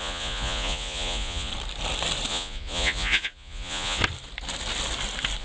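Plastic packaging bags crinkling and rustling as a liquid CPU cooler's radiator is pulled out of its box, with a few sharp clicks. The crinkling breaks off briefly about three seconds in, then starts again.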